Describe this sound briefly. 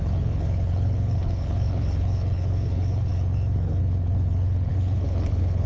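SYM Maxsym TL500 maxi-scooter's parallel-twin engine idling steadily.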